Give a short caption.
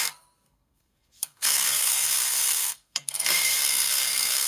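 Power ratchet spinning M8 bolts into the threaded holes of a rusted-on rear brake drum, jacking the drum off its hub.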